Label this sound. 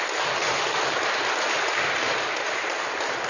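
applause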